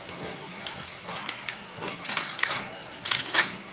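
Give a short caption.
Boiled beef pieces frying in hot oil in a metal pan, crackling and spitting in irregular bursts.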